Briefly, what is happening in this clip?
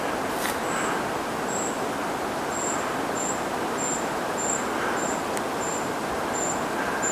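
Steady rushing background noise.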